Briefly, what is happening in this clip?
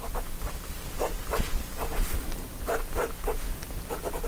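Steel nib of a Kanwrite Heritage acrylic fountain pen writing on 90 gsm Clairefontaine paper: faint, short, irregular strokes of the nib across the page as a line of words is written.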